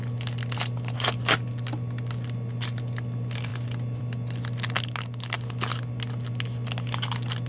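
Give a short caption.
Foil wrapper of a hockey card pack crinkling and tearing as it is ripped open and the cards are slid out: scattered crackles.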